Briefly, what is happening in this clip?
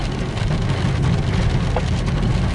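Heavy rain on a car's windscreen and body during a thunderstorm, a steady hiss over a low rumble.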